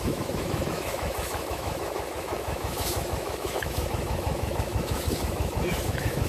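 Ursus C-330 tractor's two-cylinder diesel engine idling steadily with a fast pulsing beat. A few brief scrapes come over it, about two and a half and five and a half seconds in.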